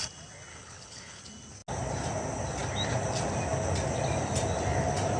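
Brief water splashing as a metal pot is dipped into a pond, then, after a sudden cut about two seconds in, a steady outdoor hiss with a faint held tone and light ticks at an uneven pace.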